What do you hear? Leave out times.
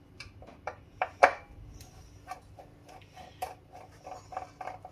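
Irregular small metallic clicks and clinks from hands and a screwdriver working a sheet-metal screening can off a radar scanner's circuit board.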